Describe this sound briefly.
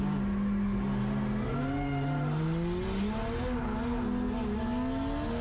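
Drift car's engine revving up and down again and again as the throttle is worked through a tandem drift, with the tyres squealing as the car slides, heard from inside the cabin.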